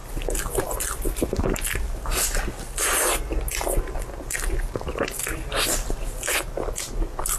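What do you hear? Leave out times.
Close-miked biting and chewing on a large, flaky piece of food: many short, sharp crunching bites in an irregular run, over a steady low hum.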